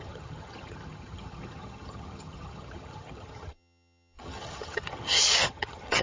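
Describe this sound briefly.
Low, steady background of a small boat sitting on calm water. After a brief dropout comes a short loud rush of noise.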